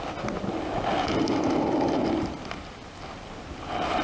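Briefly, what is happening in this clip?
Wind buffeting the microphone in swells, with scattered small clicks and rustles of hands handling gear at an ice-fishing hole.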